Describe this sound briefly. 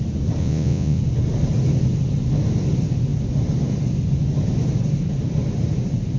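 Babaranjang coal train's open-top wagons rolling past close by: a steady, loud rumble of steel wheels on the rails.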